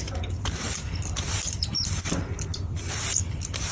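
A paint-loaded brayer rolling back and forth over a gel printing plate: a sticky, tacky rolling noise in short repeated strokes, about three or four a second.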